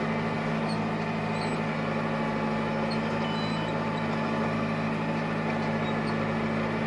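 Tractor engine running at a steady working speed while pulling a rotary hay rake, an even drone with no change in pitch.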